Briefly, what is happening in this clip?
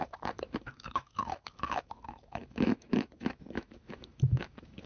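Close-miked biting, crunching and chewing of a crumbly white chalk block: dense, irregular dry crackles that keep on without a pause.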